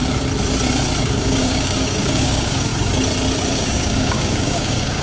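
Ford Ranger pickup's engine running at low revs as the truck pulls slowly out and drives past, a steady low rumble.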